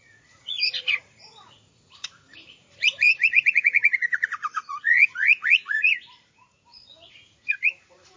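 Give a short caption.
Male white-rumped shama singing loud, varied phrases.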